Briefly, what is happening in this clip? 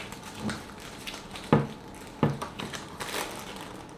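Crinkling and rustling of paper stuffing and plastic wrapping pulled out of a new handbag and off its strap, with scattered sharp clicks and taps of handling.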